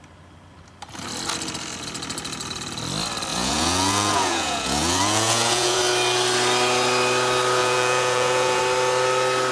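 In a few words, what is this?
leaf blower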